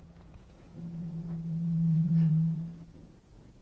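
Low feedback howl from a lapel microphone through the room's PA: one steady low tone that swells for about two seconds and then fades away.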